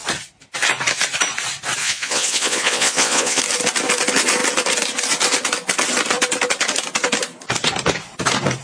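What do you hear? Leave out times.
Plastic and foil packaging crinkling and rustling in the hands, with short taps and clicks as packets are set into plastic drawer organizers. It comes in bursts broken by brief pauses.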